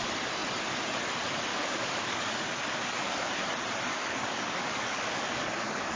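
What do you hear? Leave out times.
Rocky woodland stream cascading over boulders and small falls.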